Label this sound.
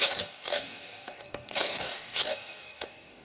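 ratchet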